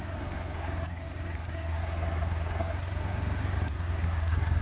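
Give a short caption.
Polaris Ranger XP 1000 Northstar side-by-side's twin-cylinder engine running at low speed as the machine creeps down a rocky trail, a steady low hum.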